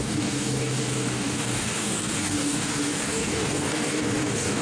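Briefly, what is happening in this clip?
Nishitetsu route bus's engine running as the bus pulls in to the stop, a steady hum with tyre hiss, growing louder as it comes alongside.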